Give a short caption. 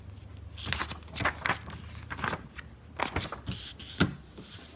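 Box and packaging being handled.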